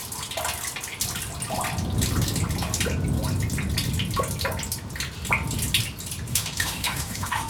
Poznan, Campus UAM Morasko - ringing drain
a lazy trickle dribbling from a water hose into a drain, making a nice metallic sounds in the reservoir.